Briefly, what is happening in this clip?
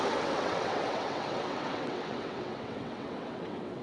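Airliner passing low overhead on its landing approach.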